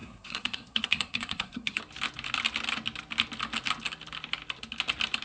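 Fast typing on a Keychron K2 mechanical keyboard with red linear switches: a rapid, uneven patter of many keystrokes a second, with no switch click.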